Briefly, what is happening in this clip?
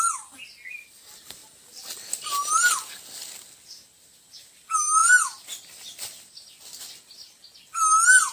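A bird calling.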